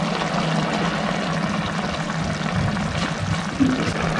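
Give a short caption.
Chicken curry simmering in an earthenware clay pot, a steady low hiss.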